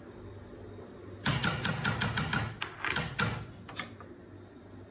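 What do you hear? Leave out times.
A metal ladle scraping and clinking against a metal cooking pot while sticky sweet vermicelli is scooped and stirred. The knocks come in scattered clusters.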